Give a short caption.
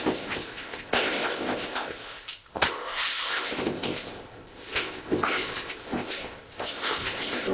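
Demolition debris, broken drywall, wood and metal scraps, clattering and scraping as it is shovelled and tossed into a plastic sled, with continual irregular knocks and crashes.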